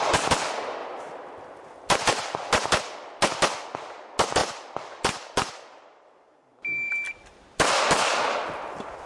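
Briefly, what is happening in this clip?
Strings of rapid pistol shots from a Glock, in quick pairs and runs of several shots with short pauses between strings, each crack leaving a brief fading ring.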